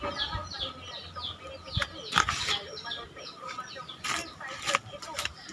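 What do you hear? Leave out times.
Birds calling.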